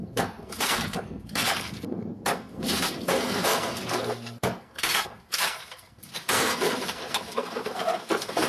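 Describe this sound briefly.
Repeated crashing and breaking as brittle corrugated sheeting on a metal shelf is smashed, with pieces shattering and clattering down.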